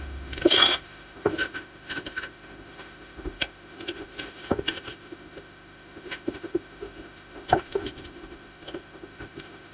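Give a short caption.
Small parts and tools being handled on a workbench.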